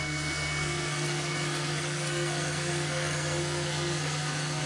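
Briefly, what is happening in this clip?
Hot air rework station blowing hot air onto a laptop's graphics chip to reflow its solder: a steady hum under an even rush of air, with a few sharp ticks.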